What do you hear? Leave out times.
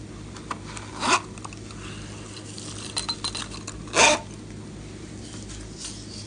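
Small plastic containers handled and opened over a tray of slime, with scattered clicks, crackles and rustles.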